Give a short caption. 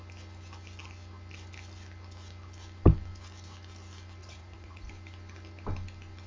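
A steady low hum.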